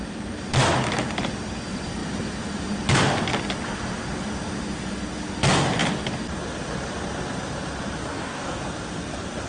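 PP plastic concrete formwork panel taking three loud bangs a couple of seconds apart, each followed by a lighter knock. Under them runs the steady idle of a vehicle engine.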